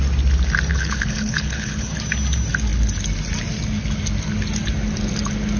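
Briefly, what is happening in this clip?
A thin stream of water pouring and splashing over a small plastic toy truck held in a hand, trickling and dripping off it, over a low steady hum.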